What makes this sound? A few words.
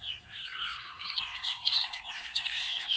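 purple martin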